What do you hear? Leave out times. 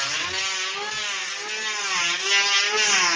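Electric hand planer running as it shaves the edge of a wooden door, its motor pitch repeatedly dipping and recovering as the blades bite into the wood.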